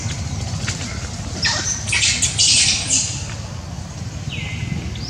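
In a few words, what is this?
bird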